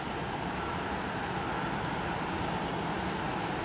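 Airbus A320's twin jet engines at taxi power as the airliner rolls past: a steady rumble with a faint high whine above it.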